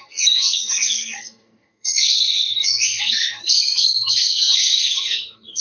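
A flock of lovebirds chattering and squawking, a dense, shrill, high-pitched racket with a brief break about two seconds in.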